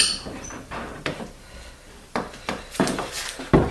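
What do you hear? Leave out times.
Drawknife shaving bark and wood off a branch taken for cherry, in quick repeated scraping strokes.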